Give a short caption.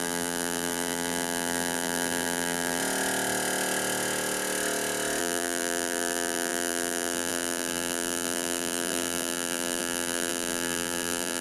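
Pneumatic air hammer (air chisel) fitted with a 3/4-inch socket, driving a copper ground rod into the ground with a steady, rapid hammering.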